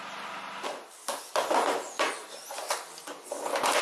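A steady engine hum that cuts off about a second in. Then hard draw capsules knock and clatter against a clear plastic lottery drum, building to a dense, continuous rattle as the drum is turned near the end.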